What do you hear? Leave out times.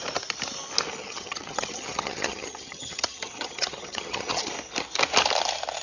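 Dry cat kibble poured from its bag into a plastic bowl: a dense, continuous rattle of pellets ticking against the bowl and each other, with the bag crinkling.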